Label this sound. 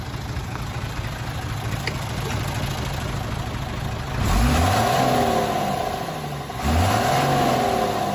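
truck engine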